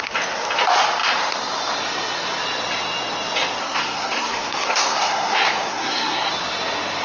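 Steel clinks and scrapes from the top beam of a two-post car lift being fitted and bolted onto its column: sharp clicks near the start, a louder scrape about half a second in, and more clicks about four and a half seconds in.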